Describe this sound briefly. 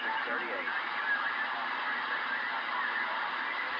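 Galaxy DX2517 CB radio receiving channel 38 lower sideband.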